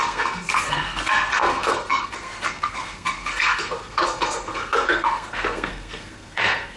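Teaspoon scraping and clinking against a small container and the stainless bowl of the Krups Prep&Cook, in short irregular strokes, with one sharper click about six seconds in.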